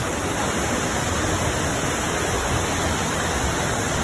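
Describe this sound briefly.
Waterfall cascading over rocks: a steady, even rush of water.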